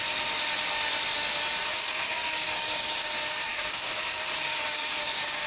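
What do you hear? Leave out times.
Electric drain-snake machine running steadily, its spinning cable turning inside a PVC drain pipe as it is fed toward a clog of paper, roots and sludge.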